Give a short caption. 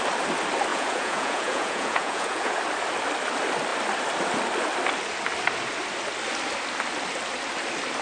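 Stream water rushing steadily over a stony bed, with a few sharp clicks of river stones knocked against each other as they are handled.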